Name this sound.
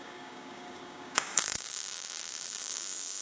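MIG welder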